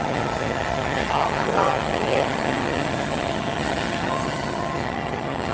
Zhengyi N. Rd., Sanchong Dist., New Taipei City - In the restaurant
In the restaurant
Sony Hi-MD MZ-RH1 +Sony ECM-MS907